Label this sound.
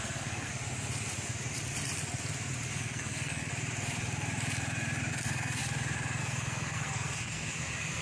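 engine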